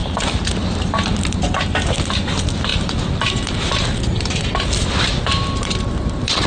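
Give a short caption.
Wood fire crackling and popping as split firewood burns, with irregular sharp snaps throughout.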